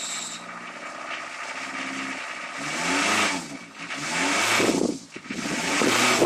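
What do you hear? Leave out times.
Ford Fiesta diesel engine running just after a cold start, idling steadily.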